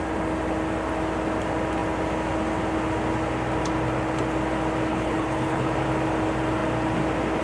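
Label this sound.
machine hum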